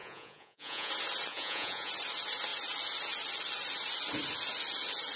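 Sliced onions sizzling in hot oil in a kadai: a steady, loud hiss that starts abruptly about half a second in.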